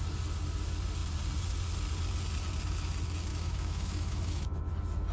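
Brown-rice pancake batter sizzling softly as it is poured into a hot nonstick frying pan; the sizzle cuts off abruptly about four and a half seconds in. A short scrape of a spatula under a pancake follows near the end, over a steady low hum.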